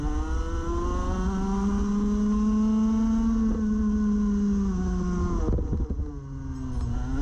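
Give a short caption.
Rotax Max Evo Senior 125cc two-stroke kart engine racing, heard from on board. Its pitch climbs as the kart accelerates and holds high down the straight.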